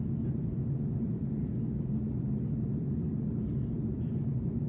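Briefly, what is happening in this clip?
Airbus A330-300 cabin noise in cruise-level flight: a steady low rumble of engines and rushing air with a constant low hum, heard from a window seat.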